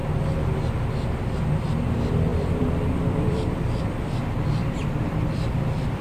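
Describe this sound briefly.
Steady low rumble of a distant vehicle engine, with faint high chirps of birds over it.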